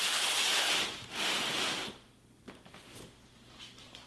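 Large cardboard box sliding across a stone countertop: a scraping rub in two pushes, about a second and then half a second long, in the first two seconds.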